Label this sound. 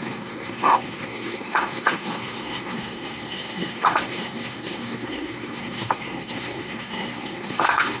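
plate handling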